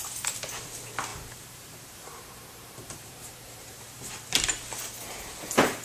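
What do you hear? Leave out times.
Scattered light knocks and clicks over a steady low hum.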